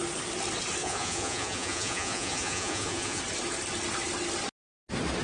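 Rainwater leaking through a ceiling, pouring in thin streams and splashing steadily into a metal pot. It cuts off abruptly near the end, and a louder, steady rush of water follows.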